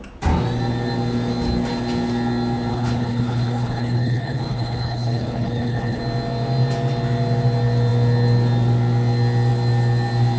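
Garaventa Genesis vertical platform lift's electric drive motor starting about half a second in as the up button is held, then running with a steady hum as the platform rises.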